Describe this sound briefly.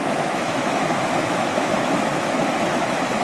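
River whitewater rushing steadily through rapids below a low concrete weir, a constant even roar of churning water.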